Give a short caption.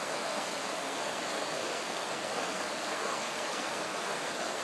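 Shallow river flowing steadily over a stony bed, an even rushing of water.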